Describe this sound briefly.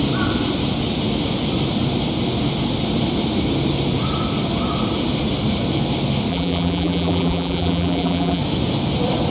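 A steady high hiss of background noise.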